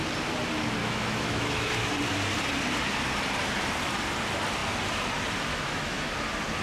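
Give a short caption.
City traffic on a rain-soaked street.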